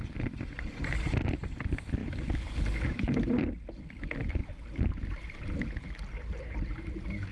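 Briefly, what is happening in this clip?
Wind buffeting a deck-mounted microphone and water rushing and splashing along the hull of a Laser sailing dinghy moving fast through choppy water. The noise comes in uneven gusts, heaviest in the low end.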